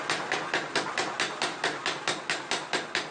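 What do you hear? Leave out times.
Mechanical power hammer pounding a red-hot iron blank flat into a brick trowel blade.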